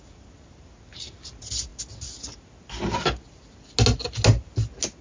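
Paper being handled: rustling and crinkling of thin paper, then a quick run of sharp taps and clicks about four seconds in.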